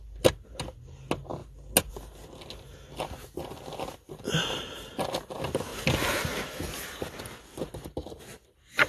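Sharp clicks of a socket and extension knocking against the small screw holding the blower motor resistor, then a few seconds of rustling and crinkling as the taped wiring harness is pushed aside. Another click comes near the end.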